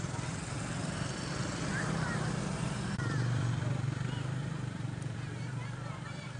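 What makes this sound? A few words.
motor vehicle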